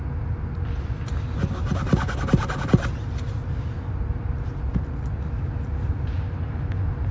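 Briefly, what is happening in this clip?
Tubeless tire plug repair.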